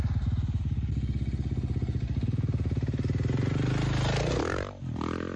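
KTM 450 SX-F single-cylinder four-stroke engine running through an FMF RCT titanium exhaust, holding a steady throttle. Near the end it revs up twice briefly, then fades out.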